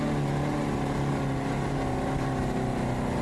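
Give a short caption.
Car engine running as the car drives along, heard from inside the cabin.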